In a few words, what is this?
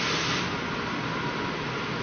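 liquid pouring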